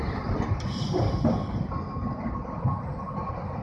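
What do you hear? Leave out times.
Kolkata tramcar running along street track, heard from inside the car: a steady low rumble of wheels on rails, with a couple of sharp clicks from the wheels and track.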